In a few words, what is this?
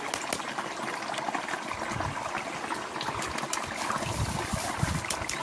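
hair rubbing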